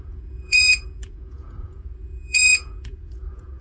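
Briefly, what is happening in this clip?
Battery spot welder beeping.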